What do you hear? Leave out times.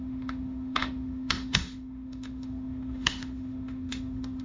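Sharp metallic clicks and snaps from the action of a Model 1878 Trapdoor Springfield rifle worked by hand: the breech block is opened and shut and the hammer handled, in a function check after reassembly.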